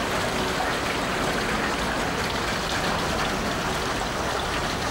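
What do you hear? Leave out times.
Steady rushing of the river Mur's flowing water, a dense even hiss.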